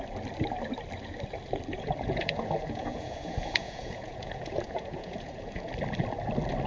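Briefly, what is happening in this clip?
Underwater bubbling and crackling through a diving camera's housing, with a few short hissing bursts of scuba regulator exhaust bubbles.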